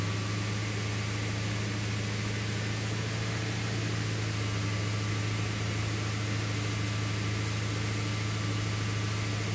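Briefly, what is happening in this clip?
An engine idling steadily at an even pitch.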